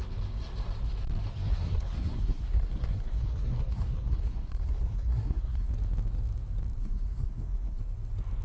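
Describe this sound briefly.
Steady low rumble of a car driving at speed, its engine and tyre noise heard from inside the cabin through a dashcam's microphone, with the echo of a road tunnel.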